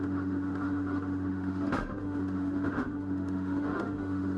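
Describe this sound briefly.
Small outboard motor running steadily at speed, pushing a Gheenoe through choppy water, with water rushing along the hull.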